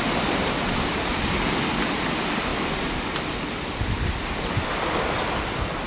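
Wind blowing across the microphone over the wash of sea water below, with heavier gusts about four seconds in and near the end.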